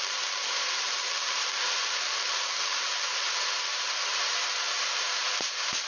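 DC corona discharge hissing steadily from a high-voltage needle-to-hacksaw-blade air gap as the voltage is raised. About five seconds in, three sharp spark cracks in quick succession as the roughly 10 cm gap breaks down.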